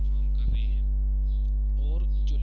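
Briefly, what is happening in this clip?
Loud, steady electrical mains hum at about 50 Hz, with a ladder of even overtones above it. It is the kind of hum a microphone or sound card picks up from a ground loop or a nearby mains supply.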